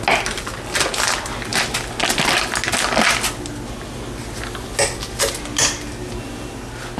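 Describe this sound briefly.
Scattered light clicks, taps and plastic crinkles as cubed cream cheese is tipped from a plastic bag into a plastic-lined slow cooker and pushed in by hand.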